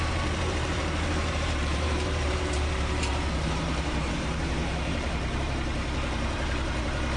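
UTB 445 tractor's diesel engine running steadily at idle, heard from inside its cab.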